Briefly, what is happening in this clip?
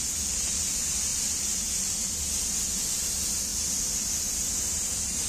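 Gravity-feed compressed-air spray gun hissing steadily as it lays down the final coat of paint.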